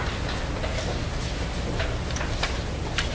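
A few light, irregularly spaced clicks and taps over a low steady room hum.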